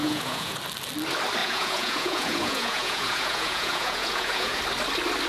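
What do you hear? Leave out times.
Pork sausages frying in a wok of hot fat: a steady sizzle with bubbling and spattering.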